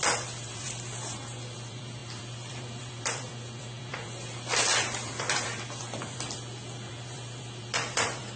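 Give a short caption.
Chalk writing on a blackboard: sharp taps and short scratching strokes in irregular bursts.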